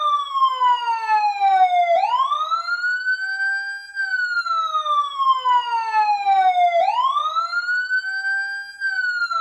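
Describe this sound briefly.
Fire truck siren sounding in wail mode as a countdown timer's alarm. Each cycle rises quickly to a high pitch, holds briefly.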